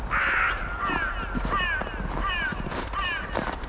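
Crow cawing: one loud harsh call, then four shorter falling caws spaced about three-quarters of a second apart.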